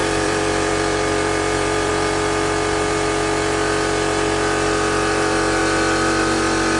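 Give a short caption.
An air compressor runs steadily under the hiss of a compressed-air spray gun spraying the wall.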